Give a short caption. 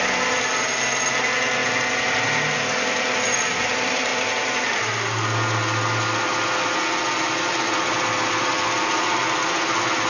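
CNC lathe machining mild-steel pipe under coolant: the spindle drive runs with a steady multi-tone whine over cutting and coolant noise.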